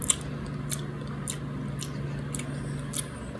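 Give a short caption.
A mouthful of soft, creamy durian flesh being chewed.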